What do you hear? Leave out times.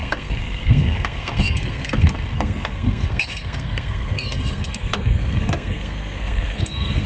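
Scattered light metallic clinks and clicks from a spanner and small mast fittings being handled, with nylon sheaves fitted into the aluminium gooseneck that joins the boom to the mast. A steady low rumble runs underneath.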